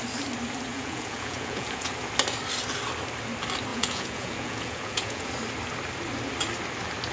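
Thickened sauce bubbling at the boil in a wok, with a metal spoon clinking against the pan a few times as the beef chops are stirred.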